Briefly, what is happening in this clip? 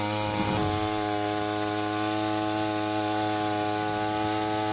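Small engine of a handheld paddy-cutting machine, fitted with a water-pump head, running steadily at high speed while it pumps a jet of water out of a pond.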